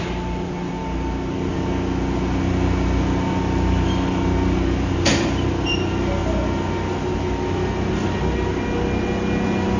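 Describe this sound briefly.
A GEC-chopper subway train stands with its electrical equipment humming steadily while the doors close.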